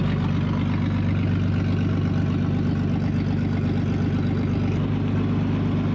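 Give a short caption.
1925 Hispano-Suiza H6C's straight-six engine running at low revs, a steady idle-like note.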